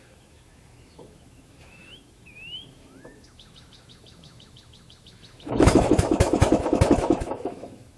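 A pull-start small engine is cranked with no choke and turns over and sputters for about two seconds without catching, starting about five and a half seconds in; it is hard-starting in the cold and wet. Birds chirp before it.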